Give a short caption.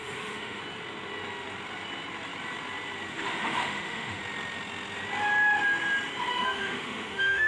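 Old Hitachi UH07 excavator's diesel engine running steadily under working load with its hydraulics, with a few knocks and clanks from the boom and bucket.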